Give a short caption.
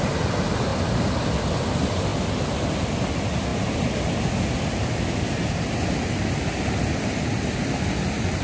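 Waterfall's rushing water: a steady, loud, even rush of noise.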